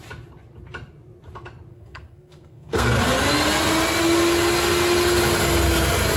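Evolution dry-cut metal chop saw switched on about two and a half seconds in: its motor and toothed blade start suddenly and run steadily as the blade is brought down onto square steel tube. Before that, only a few light handling clicks.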